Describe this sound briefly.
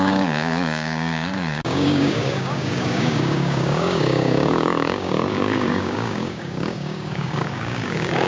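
Enduro motorcycle engines revving hard on a dirt trail, their pitch repeatedly climbing and dropping with throttle and gear changes.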